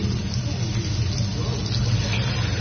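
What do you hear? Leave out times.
Sliced onions sizzling in melted butter in a pan, with a spatula stirring them and clicking against the pan now and then. A steady low hum runs underneath.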